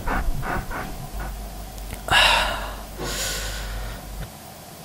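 A person breathing heavily: quick, rhythmic panting breaths fade out over the first second, then come two long, breathy sighs, and it falls quiet near the end.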